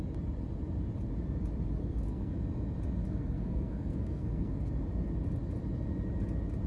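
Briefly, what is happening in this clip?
Jet airliner cabin noise heard from a window seat on final approach: a steady rumble of engines and airflow.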